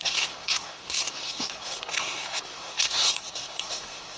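Handling noise from fingers on the camera while it is zoomed in: short scratchy rubs and sharp clicks, several about a second apart, dying down near the end.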